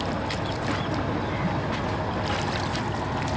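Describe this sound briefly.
Wooden rowing boat under oar.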